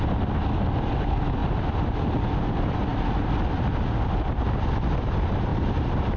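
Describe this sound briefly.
Wind steadily buffeting the microphone on a moving motorcycle, over the engine and road noise.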